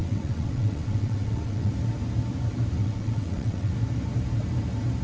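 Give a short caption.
Dodge Durango SUV engine idling: a steady, even low rumble.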